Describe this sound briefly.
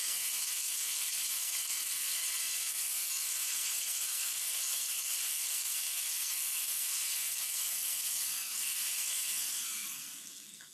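Angle grinder running with its disc lightly grinding the high spots on a metal lathe-way insert, the ones marked by Prussian blue dye, to flatten the way.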